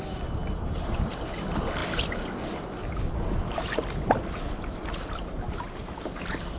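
Wind buffeting the microphone on a kayak out on choppy sea, with water lapping against the hull and a few short ticks and clicks.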